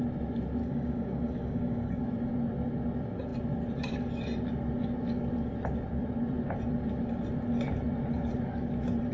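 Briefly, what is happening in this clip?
A cat eating wet food from a ceramic dish, with small sharp clicks of licking and chewing mixed with a metal spoon clinking against the dish.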